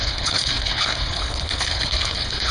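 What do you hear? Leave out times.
Scattered airsoft gunfire during a night game.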